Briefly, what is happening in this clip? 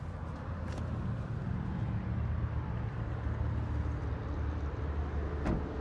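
A car's rear passenger door is opened and someone climbs out.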